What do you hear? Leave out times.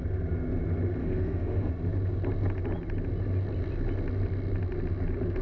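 Scooter engine running under way, heard from on board as a steady low drone with a stack of overtones. The drone eases briefly a few times as the throttle changes.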